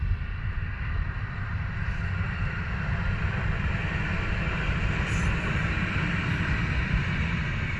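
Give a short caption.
Electric locomotive hauling passenger coaches passes by on the rails.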